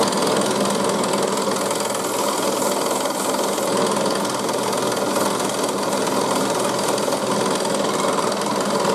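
Bench drill press switched on and running steadily, spinning a stepped sanding spindle while a piece of rubber mat is held against the sandpaper to clean it. The motor starts abruptly just after the beginning and keeps an even running sound throughout.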